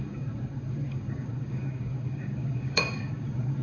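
A metal spoon clinks once, sharply and with a brief ring, about three seconds in, while sauce is being spread on dough. A steady low hum runs underneath.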